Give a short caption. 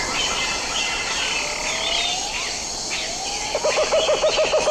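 Small birds chirping throughout.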